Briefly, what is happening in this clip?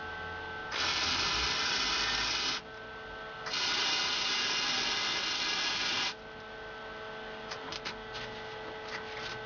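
Flux-core wire-feed welder laying a series of short welds.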